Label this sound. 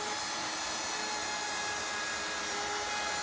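router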